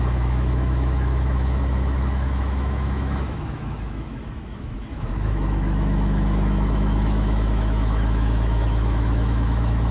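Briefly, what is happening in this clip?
Scania truck's diesel engine heard from inside the cab, pulling hard under load.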